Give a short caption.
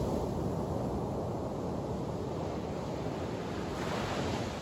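Surf breaking on a sandy beach.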